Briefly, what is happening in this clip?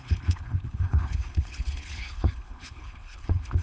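Irregular clicks, knocks and low thumps of a climber moving in a crack: climbing gear on the harness clinking and the chest-mounted camera bumping against body and rock.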